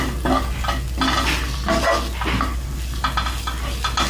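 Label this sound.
spatula stirring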